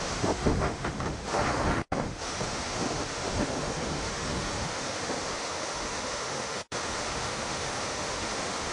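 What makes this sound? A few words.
stream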